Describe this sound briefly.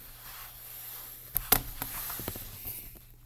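Handling noise as a laptop's built-in camera and microphone are shifted on a desk.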